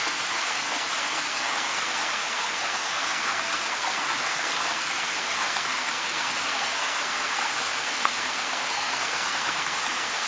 Conjunction between Chat To River & Lotus Stream, Maclehose Trail Sec., Tai Lam, Hong Kong - Conjunction between Chat To River & Lotus Stream
The recording is taken at a junction of the stream, Chat To River which is named for having 7 bridge constructed across as ""Chat"" is seven in Chinese, and Lotus Stream which is named for the stream from Lin Fa Shan (Lotus Hill) to the Tai Lam Chung Reservoir. You can listen to the soundscape of running water alongside some bird callings.
七渡河溪流建有有七條石橋橫跨連接路徑故而命名，蓮花石澗則起源自蓮花山流入大欖水塘，這點位於兩條水流的交匯點。你可以聽到流水伴著鳥鳴的聲景。
#Water, #Stream, #Bird